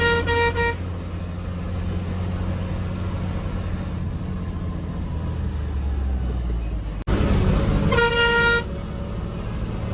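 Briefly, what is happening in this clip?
Bus engine running with a steady low drone, heard from inside the driver's cab.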